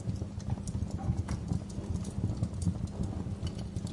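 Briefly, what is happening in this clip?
Wood fire crackling: irregular small pops and snaps, some sharper than others, over a faint low rumble of the burning.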